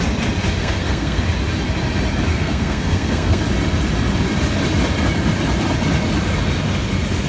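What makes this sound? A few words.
freight train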